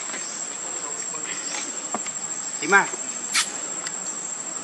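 Steady high-pitched drone of insects such as crickets or cicadas. About three seconds in there is one short call, the loudest sound, with a brief sharp sound just after it.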